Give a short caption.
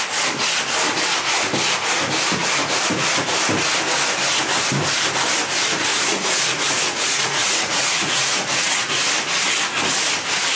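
Hand block sanding on the primed, filler-coated fibreglass body of a Lotus 51C race car.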